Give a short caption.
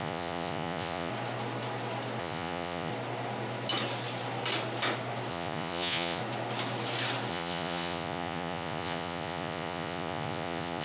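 Kitchen handling sounds over a steady low hum.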